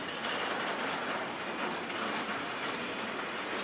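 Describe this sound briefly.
Intermodal container freight train's wagons rolling past on the track.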